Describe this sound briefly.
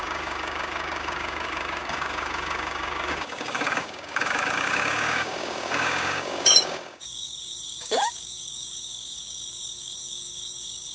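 Insects chirring steadily in high, even bands.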